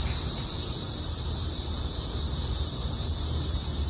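Steady chorus of crickets trilling in one high, even band, with a faint low rumble underneath.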